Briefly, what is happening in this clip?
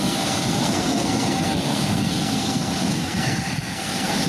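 Wind buffeting the microphone over a steady low rumble and the wash of water as a harbour tug and a tanker pass.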